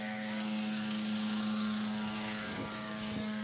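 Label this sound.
horn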